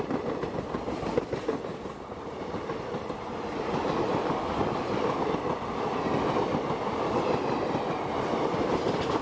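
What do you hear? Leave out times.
WDM3A diesel locomotive passing at speed.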